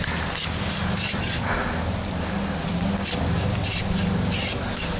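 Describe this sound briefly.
Hand saw cutting through the trunk of a small Christmas tree at its base.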